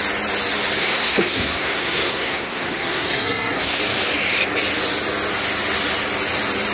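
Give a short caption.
Aerosol can of 3M spray adhesive hissing in long steady passes, broken by a few short pauses as the nozzle is let off, under a faint steady hum.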